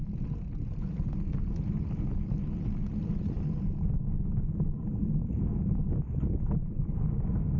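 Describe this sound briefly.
Heavy wind rumble on the microphone of a mountain biker riding a trail, with rattles and knocks from the bike over rough ground.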